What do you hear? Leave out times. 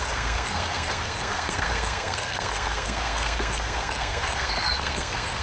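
Water of a small stream flowing steadily: an even, continuous rush.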